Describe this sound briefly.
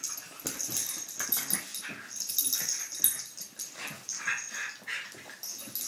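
Two Jack Russell terriers play-fighting.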